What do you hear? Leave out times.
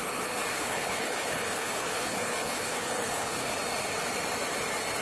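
Hair dryer running steadily: a constant blowing hiss with a faint motor whine.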